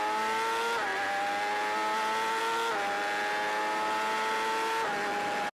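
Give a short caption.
BMW S1000RR superbike's inline-four engine at full throttle under hard acceleration, with wind rush.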